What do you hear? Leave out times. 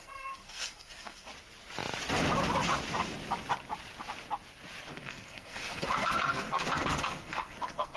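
Chickens clucking and squawking, alarmed by plastic greenhouse sheeting being dragged over the hoops, mixed with the sheeting's rustle.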